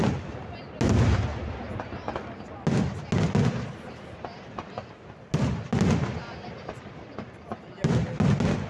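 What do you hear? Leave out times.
Aerial fireworks display.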